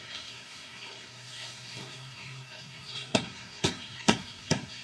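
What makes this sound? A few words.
pounding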